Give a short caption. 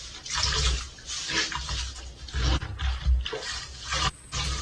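Soapy, lathered sponges squeezed and squished by hand in a sink of water.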